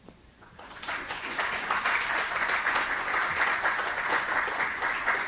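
Audience applause, many hands clapping together, starting about half a second in and carrying on steadily.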